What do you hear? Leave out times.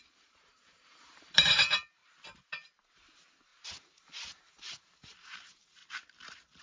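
Cast-iron stove top plate and hob ring clinking and ringing as they are knocked and shifted into place on a brick stove.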